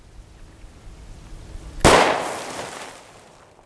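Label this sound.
gunshot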